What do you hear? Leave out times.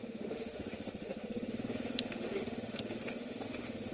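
ATV engine running at low speed on a steady, slightly wavering note, with scattered sharp clicks and knocks as the machine rolls over loose rock.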